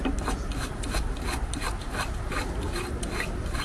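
A metal 16-flute pipe beveler being threaded by hand onto the flange of a stopped chop saw: irregular small clicks and scraping of metal threads, with gloved hands rubbing on the blade.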